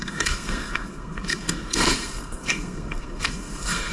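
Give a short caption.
Knife whittling a small beech stick into a tent peg: irregular sharp clicks and short scraping cuts of the blade on the wood.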